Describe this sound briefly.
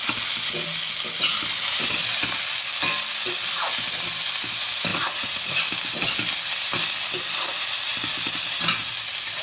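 Chopped vegetables sizzling in hot oil in a steel kadai, stirred with a metal perforated spatula that scrapes and knocks against the pan again and again.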